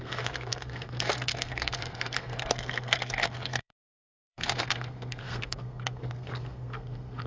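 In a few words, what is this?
chewing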